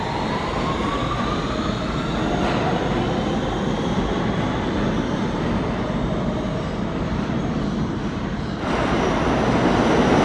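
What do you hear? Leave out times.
R160 subway train motors whining upward in pitch as a train pulls out.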